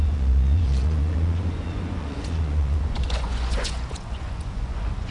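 Water sloshing around a canoe hull: a strong low rumble, heaviest in the first couple of seconds, with a few light ticks about three to four seconds in.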